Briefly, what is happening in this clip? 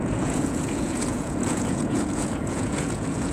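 Outdoor night ambience.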